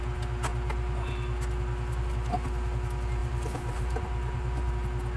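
A few short, faint squeaks from a newborn Shih Tzu puppy over a steady low machine hum.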